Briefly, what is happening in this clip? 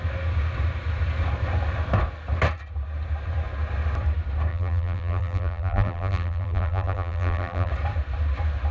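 Subaru Outback driving fast over a dirt race course, heard from a camera mounted outside the car: a steady low rumble of wind and road noise with rattling over the ruts and a few sharp knocks from bumps.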